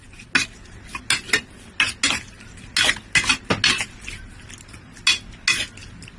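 A metal spoon stirring marinated chicken thigh pieces in a stainless steel bowl: irregularly spaced clinks and scrapes of the spoon against the bowl.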